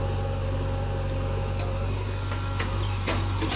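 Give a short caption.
JCB backhoe loader's diesel engine running steadily while the backhoe digs a trench.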